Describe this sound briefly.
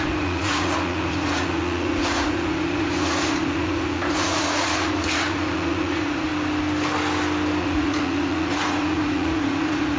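Ceramic wall tiles being slid and pressed by hand into combed tile adhesive.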